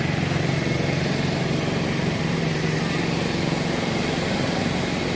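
Steady drone of a SpiceJet airliner's engines: an even hiss over a constant low hum, with no change in pitch or level.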